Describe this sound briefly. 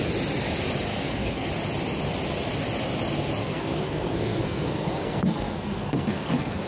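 Steady rush of water flowing over a concrete weir.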